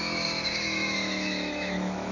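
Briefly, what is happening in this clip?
A car doing a burnout: the engine is held at high revs while the rear tyres spin and squeal.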